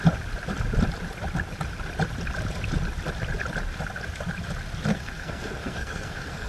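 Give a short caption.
Hand-turned paddlewheel with fibreglass-covered pine blades churning and splashing the water under a steady low rumble.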